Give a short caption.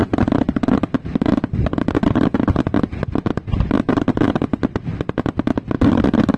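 Daytime aerial fireworks display.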